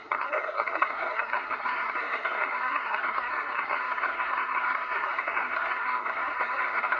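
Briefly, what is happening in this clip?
Studio audience laughing and applauding in response to a joke.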